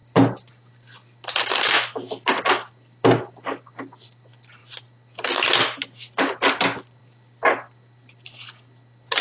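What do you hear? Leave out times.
A deck of tarot cards being shuffled by hand in short rustling bursts with brief pauses between, repeated many times, over a faint steady low hum.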